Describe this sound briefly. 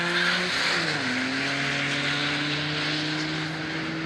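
A drag-racing car's engine at full throttle down the strip.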